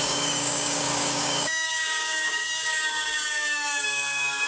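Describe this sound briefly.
Metal finishing on a cast bronze piece in several short cuts.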